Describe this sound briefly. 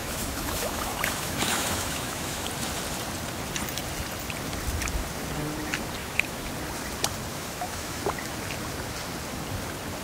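A Japanese macaque sitting in shallow pond water, stirring it with its hands as it forages: faint small splashes and drips scattered throughout, over a steady low hiss.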